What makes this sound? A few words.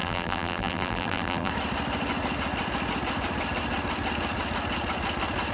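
tractor engine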